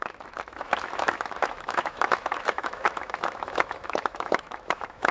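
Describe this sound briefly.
Audience applauding: a steady patter of many hand claps.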